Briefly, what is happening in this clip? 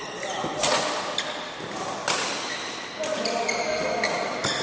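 Badminton rackets striking a shuttlecock in sharp smacks, many times at irregular intervals during rallies, echoing in a large hall.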